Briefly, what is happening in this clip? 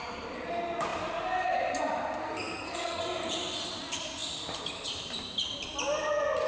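Badminton doubles rallies: sharp racket strikes on the shuttlecock and players' footwork on the court, under shouting voices that echo in a large hall.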